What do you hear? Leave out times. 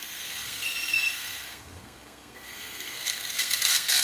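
The small electric drive motors of a homemade remote-controlled robot car whir as it drives about in spurts, starting and stopping several times.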